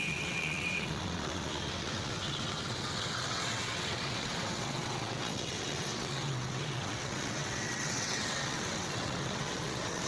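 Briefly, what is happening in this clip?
Busy city road traffic: motorcycles, cars and auto-rickshaws passing close by with their engines running, a steady mix of engine noise and tyre noise.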